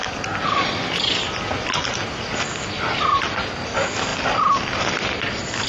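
A faint, short animal call repeating several times at intervals of about a second or more, with scattered soft clicks.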